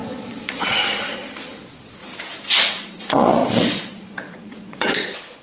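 Frying pan being handled, knocking and scraping, with a loud knock a little past halfway and another near the end as it is set down on a wooden board. A steady low hum underneath stops at the loud knock.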